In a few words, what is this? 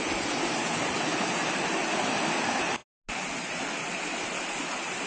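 stream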